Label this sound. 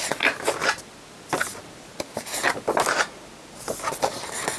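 paper handling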